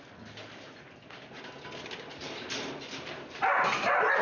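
Two dogs scuffling, with a loud harsh burst of noise starting about three and a half seconds in.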